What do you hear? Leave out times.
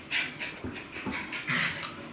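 Small dogs barking in play.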